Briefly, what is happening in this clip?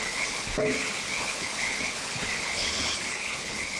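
Stationary steam engine running.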